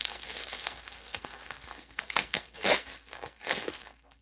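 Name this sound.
bubble wrap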